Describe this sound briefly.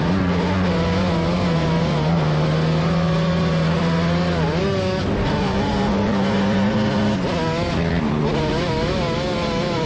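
Engine of a 125cc micro sprint car racing flat out on a dirt track, heard from the cockpit.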